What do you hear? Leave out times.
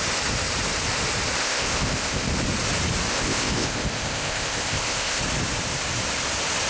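Waterfall and whitewater mountain torrent rushing, a loud, even wash of water noise.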